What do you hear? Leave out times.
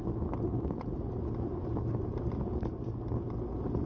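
Steady rumble and rush of a bicycle ride at speed on pavement: wind over the handlebar-mounted camera and tyre and road noise, with scattered small clicks and rattles.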